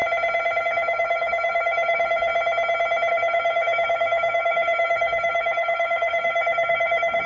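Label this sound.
departure bell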